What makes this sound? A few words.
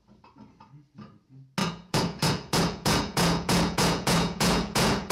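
hammer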